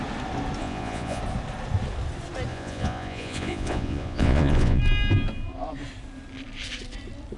The Teleferik is a gondola that passes of Macka Park